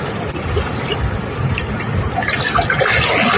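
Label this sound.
water splashing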